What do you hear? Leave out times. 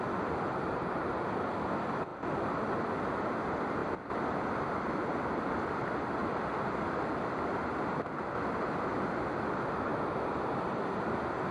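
Steady rush of flowing water, unbroken except for several very short dropouts.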